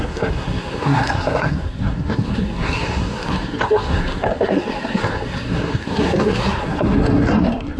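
Lake water sloshing and splashing around a wading angler as a metal fishing ladder with a seat is lifted and handled, with irregular knocks of the gear; the loudest knock comes about seven and a half seconds in. Wind buffets the microphone.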